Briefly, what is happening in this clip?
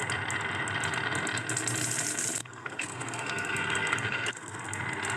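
Many glass marbles rolling down a wavy groove carved in a wooden plank, a steady rolling rumble with clicks as they knock against each other and the track.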